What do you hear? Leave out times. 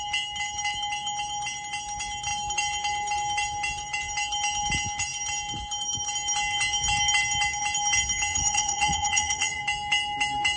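Brass pooja hand bell rung rapidly and without pause during the flame aarti, a steady ringing tone renewed by quick repeated strikes.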